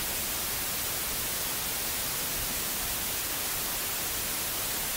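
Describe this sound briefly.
Steady, even hiss with no other sound: the noise floor of the recording.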